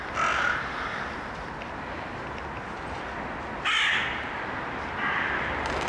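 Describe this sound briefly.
Crow cawing.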